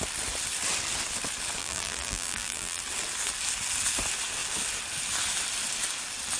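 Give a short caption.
Continuous sizzling and crackling from a Firebox wood-burning camp stove cooking yakitori, with sharp pops now and then.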